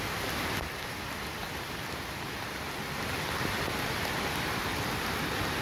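Steady rain falling, an even hiss, with two sharp single taps, one about half a second in and one about three and a half seconds in.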